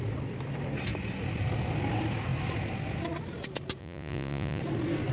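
Steady low engine-like rumble, with a quick run of sharp metallic clicks a little past halfway as pliers work a lead-acid battery terminal.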